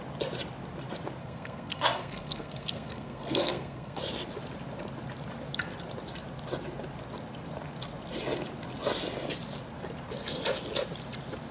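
Close-up eating sounds of pork intestine wrapped around brain: soft, wet bites and chewing that come in scattered bursts, a few times over the stretch.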